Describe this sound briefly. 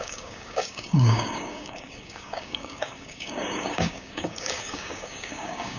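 Close-up eating sounds: crunchy bites into a crisp fried piece of food, with chewing and lip smacks between them and a few louder crunches.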